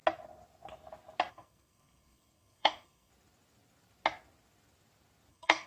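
Six sharp taps at uneven intervals, the first few joined by a short steady hum.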